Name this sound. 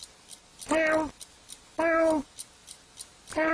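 cat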